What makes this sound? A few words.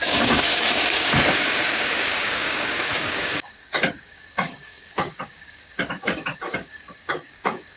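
frying pan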